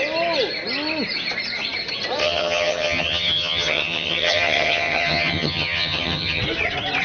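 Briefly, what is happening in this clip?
Cucak ijo (greater green leafbirds) singing over one another: many rapid chirps, trills and whistled slurs at once, with people's voices underneath.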